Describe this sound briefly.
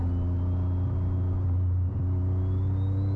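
Single-turbo VQ V6 of a G35 heard from inside the cabin under way.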